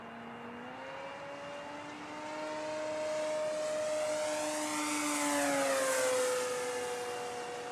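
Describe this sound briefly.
Electric RC model P-47's brushless motor and propeller whining as the plane makes a fast low pass.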